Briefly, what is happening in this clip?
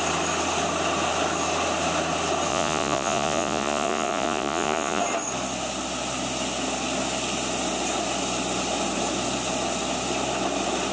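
Truck-mounted borewell drilling rig running steadily while drilling, with muddy water and cuttings blowing up out of the bore around the drill pipe.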